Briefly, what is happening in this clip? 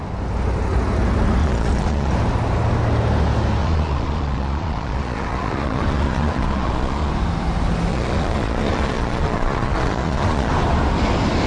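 Heavy diesel trucks passing close on a highway one after another, engine drone and tyre noise swelling and fading with each pass.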